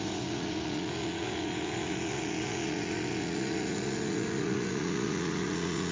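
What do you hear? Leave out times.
Mini rod pulling tractor's big-block Ford V8 running at full throttle as it drags the pulling sled.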